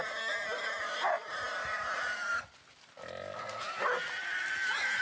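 Wild hog squealing in two long, high squeals with a short break between them, the distress squeal of a boar caught and held by German shorthaired pointers.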